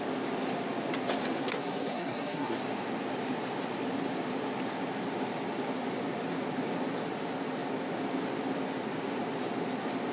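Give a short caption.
Steady low room hum, like a fan or air-conditioning unit, with one strong low tone.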